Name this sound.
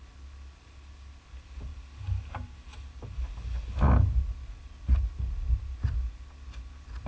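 boat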